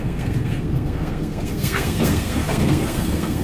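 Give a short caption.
Interior sound of a Scania Citywide city bus: a low engine and road rumble.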